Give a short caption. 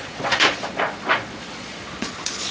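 Sheets of paper being handled on a desk: short rustles and light knocks.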